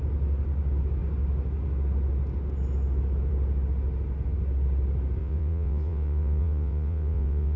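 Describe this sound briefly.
Steady low road rumble inside a Subaru WRX's cabin as it cruises at highway speed: tyre and engine noise with no changes.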